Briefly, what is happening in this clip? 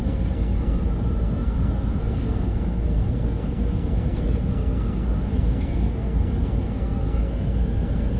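Manila MRT Line 3 train running, a steady rumble with faint high whines that come and go.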